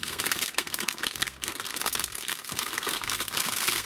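A plastic candy-kit wrapper being pulled open by hand, crinkling and tearing in a dense, continuous crackle.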